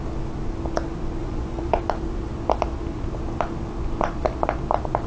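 Bubbles of a round silicone pop-it fidget toy popping as they are pressed one after another: faint, short, irregular clicks that come quicker about four seconds in.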